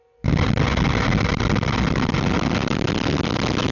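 Vega-C rocket's P120C solid-fuel first stage igniting and lifting off: a loud, dense rocket roar full of crackle that starts suddenly about half a second in and holds steady.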